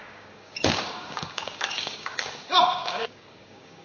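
Table tennis rally: the ball clicks sharply off bats and table, the loudest hit about a second in, followed by a quick series of lighter clicks. A short shout comes near three seconds, and the sound then cuts off suddenly.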